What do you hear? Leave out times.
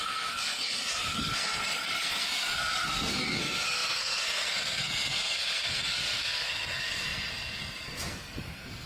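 1:6 scale RC car's 2250KV brushless electric motor and drivetrain whining at speed on a 4S LiPo, the pitch rising and falling with the throttle.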